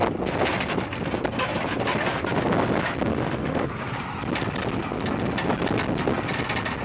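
Open-air trolley driving along, its engine and road noise heard under wind buffeting the phone's microphone, with scattered knocks and rattles.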